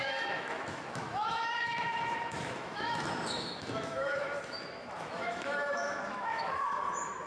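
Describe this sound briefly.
Basketball game in a gymnasium: a ball bouncing on the hardwood court amid repeated knocks, and voices of players and spectators calling out, echoing in the hall.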